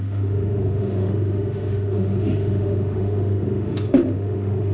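A steady low mechanical hum, joined about half a second in by a steady higher drone, with two sharp clicks close together about four seconds in.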